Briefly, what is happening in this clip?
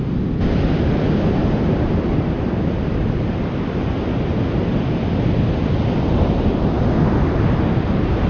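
Ocean surf breaking and washing up a sandy beach, with wind buffeting the microphone.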